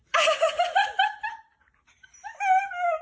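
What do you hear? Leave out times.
Siberian husky vocalizing in several bursts.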